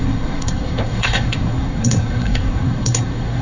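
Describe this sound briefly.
Sparse clicking from a computer mouse and keyboard, several clicks in quick pairs, over a low steady electrical hum.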